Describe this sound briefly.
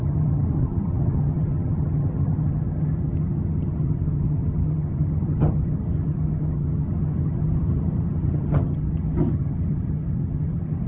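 Steady cabin roar of an Airbus A350 in its climb after takeoff, heard from a window seat: Rolls-Royce Trent XWB engines and rushing airflow with a low hum.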